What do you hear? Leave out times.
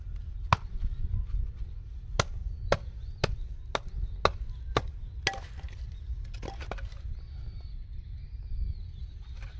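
Small hatchet chopping and splitting a stick of firewood into kindling: sharp, irregular wooden knocks, some in quick runs, with pauses between.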